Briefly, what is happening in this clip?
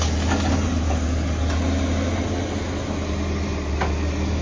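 Wheel loader's diesel engine running steadily, heard from inside the cab, with occasional clunks.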